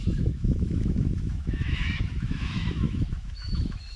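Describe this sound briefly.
Wind buffeting the microphone in a steady low rumble.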